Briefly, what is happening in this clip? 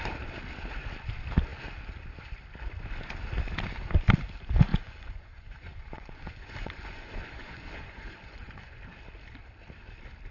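Water splashing and sloshing against a camera strapped to a dog's back as the dog bounds into a creek and swims.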